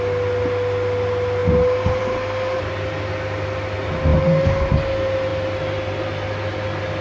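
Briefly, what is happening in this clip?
Vacuum cleaner running with a steady high whine that wavers slightly in pitch.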